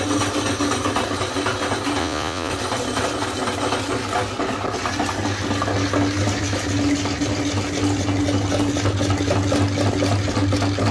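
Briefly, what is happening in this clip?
Electric meat grinder running steadily with a constant deep motor hum, grinding soft ice cream bars through its cutting plate.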